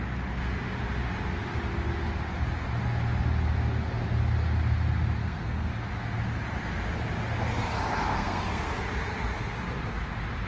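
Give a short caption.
Road traffic: a steady low rumble of passing cars.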